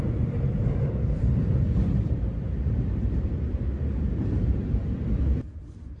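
Steady low rumbling noise that cuts off abruptly about five and a half seconds in.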